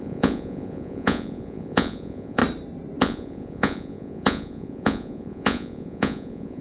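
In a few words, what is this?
hammer on anvil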